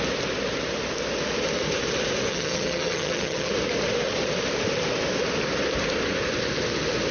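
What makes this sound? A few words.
floodwater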